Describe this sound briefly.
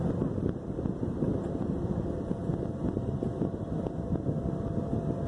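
Electric inflation blower running steadily to keep an inflatable movie screen inflated, a constant drone with a thin steady whine over it.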